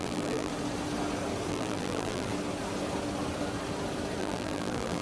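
Five-axis CNC router spindle running and carving into a wooden panel: a steady hiss of cutting noise over a steady hum.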